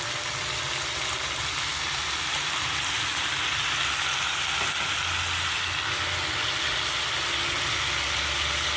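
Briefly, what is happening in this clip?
Chicken pieces sizzling steadily in hot oil in a pot, being sautéed.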